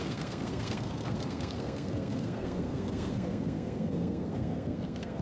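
Outdoor ambience: steady low wind rumble on the microphone with faint, indistinct voices in the background.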